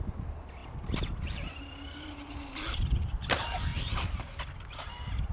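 Brushless-motor 2WD Traxxas Stampede RC truck driving in short bursts on concrete: brief motor whines about one and a half to two and a half seconds in, and sharp knocks and clicks, the loudest a little before the middle. Wind rumbles on the microphone underneath.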